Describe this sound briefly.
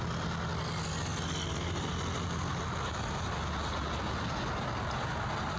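Boeing 767-300F freighter's twin turbofan engines at takeoff power, running loud and steady as the jet rolls down the runway, lifts off and climbs away.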